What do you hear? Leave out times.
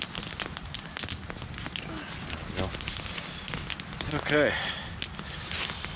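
Wood campfire crackling, with frequent irregular sharp snaps and pops over a steady low rumble. The fire is burning down toward cooking coals.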